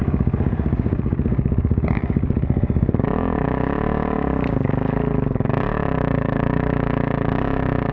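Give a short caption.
Big-bore 440 Suzuki DR-Z400S single-cylinder four-stroke, with a freshly rebuilt top end and a full Yoshimura off-road exhaust, running under way off-road, its revs rising and falling with the throttle.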